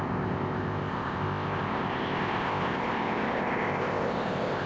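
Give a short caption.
Jet engines of a Boeing 737 airliner running as it rolls out after landing and slows to taxi.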